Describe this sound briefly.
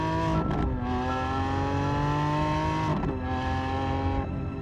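Lamborghini Countach V12 accelerating hard.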